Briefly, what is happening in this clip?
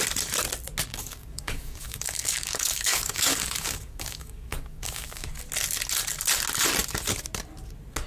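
Foil trading-card pack wrappers being torn open and crumpled by hand.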